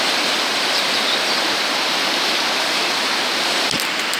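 Steady rush of a flowing river, with one sharp click near the end.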